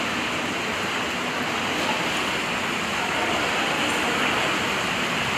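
Steady, even rushing noise like running water, the background of an indoor swimming pool building.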